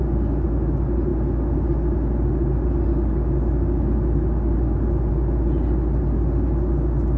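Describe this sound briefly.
Steady drone of a Boeing 737-800's CFM56-7B turbofan engines and rushing airflow, heard inside the cabin from a window seat beside the wing, in flight.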